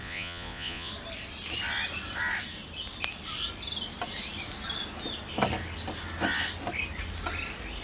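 Birds chirping over a steady low hum, with a few sharp crackles, the loudest about two-thirds of the way in.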